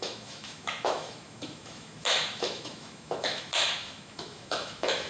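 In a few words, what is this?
hands on floor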